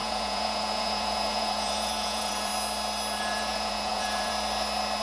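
Router motor of a Screw-Saver machine running steadily, spinning a double-cut carbide burr that grinds the second face of a tiny steel screwdriver blade. A steady whine of several fixed tones over a hiss, without a break.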